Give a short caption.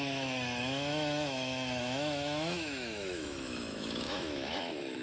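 Petrol chainsaw cutting into a block of ice, running at a steady high speed.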